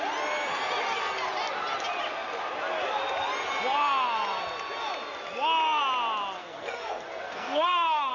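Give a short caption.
Boxing crowd shouting and cheering at a knockdown, many voices at once.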